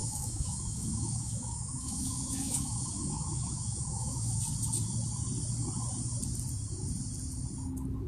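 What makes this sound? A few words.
gas burner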